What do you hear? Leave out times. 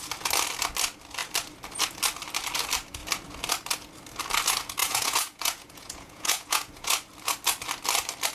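A 3x3 Rubik's cube being speed-solved: the plastic layers turning in rapid flurries of clicking and clacking, with brief pauses between bursts.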